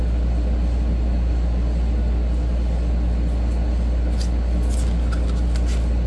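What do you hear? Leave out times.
Tarot cards being shuffled.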